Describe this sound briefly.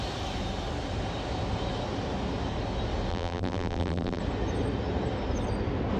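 Norfolk Southern freight train's autorack cars rolling along the track, a steady rumble of steel wheels on rail.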